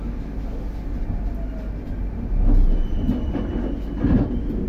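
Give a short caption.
Moscow Metro 81-760A/761A "Oka" train running and slowing into a station.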